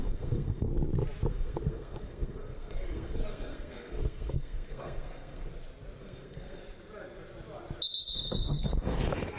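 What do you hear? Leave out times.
A futsal ball thudding and bouncing on the wooden floor of a sports hall, echoing, with players' voices calling out over it.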